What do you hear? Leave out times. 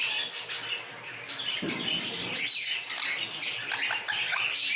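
Sun conures calling in a rapid string of short chirps and squawks.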